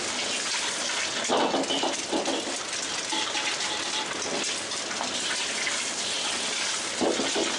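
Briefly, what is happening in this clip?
A batch of eggs frying in hot oil in a wok: a steady, loud sizzle with dense crackling.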